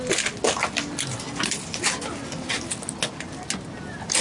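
Wood campfire crackling: scattered sharp snaps and pops at irregular intervals.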